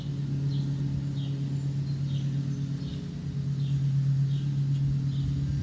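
A steady low hum throughout, with a short high chirp repeated evenly, about three every two seconds, like a small bird calling over and over.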